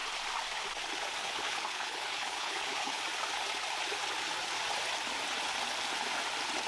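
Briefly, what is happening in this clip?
Shallow rocky stream running over stones and small cascades: a steady rush of water.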